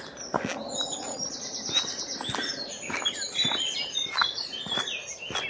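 A small songbird singing one long, fast phrase with a rapid trill near the start, over steady footsteps on a path, about two a second.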